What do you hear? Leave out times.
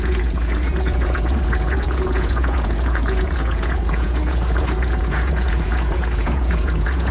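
Chicken afritada stew simmering in a frying pan, its tomato sauce bubbling, over a steady low hum.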